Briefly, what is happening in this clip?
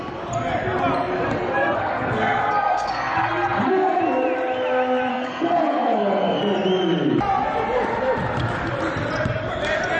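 Basketball game sound in a gymnasium: a basketball bouncing on the hardwood court, short squeaks from sneakers, and the voices of players and spectators echoing in the hall.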